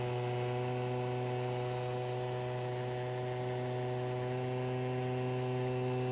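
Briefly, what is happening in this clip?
Electric motor and propeller of a foam VTOL model plane hovering nose-up in a prop hang: a steady whine with several tones together.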